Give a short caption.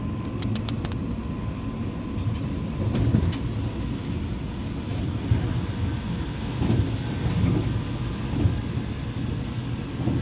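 Moving train heard from inside the carriage.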